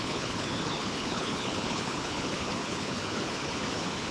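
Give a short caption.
Steady rush of a fast-flowing river, running high and strong after rain.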